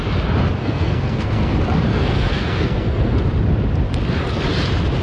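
Wind buffeting the microphone: a steady low rumble with a rushing hiss over it, and a faint click about four seconds in.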